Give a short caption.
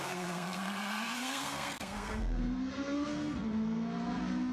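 Turbocharged Honda K20 four-cylinder in an all-wheel-drive RSX at full throttle on a drag-strip run.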